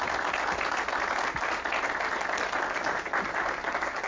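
Audience applauding: dense, steady clapping that dies down near the end.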